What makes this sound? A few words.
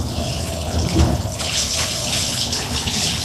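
hose spray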